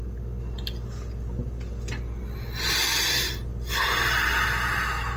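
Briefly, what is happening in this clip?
A man takes a slow, deep breath.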